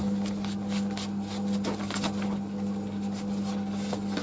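Paper sewing pattern rustling and crinkling in short, soft bursts as hands smooth and shift it over stretch fabric, over a steady low hum.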